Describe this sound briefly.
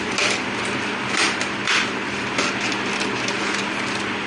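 Plastic snap clips of an HP LCD monitor's casing clicking into place as the back cover and bezel are pressed together.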